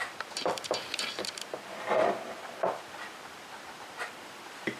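Kitchen handling sounds of flour being sprinkled from a plastic tub onto raw chicken on a glass plate: small scattered clicks and rustles, then a brief scuffing swell and one sharp knock a little before the middle, followed by faint ticks as fingers work the flour into the chicken.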